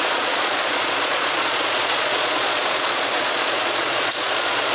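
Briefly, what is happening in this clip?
Diesel engine of a Liebherr 944 tracked demolition excavator running steadily as it works at the building.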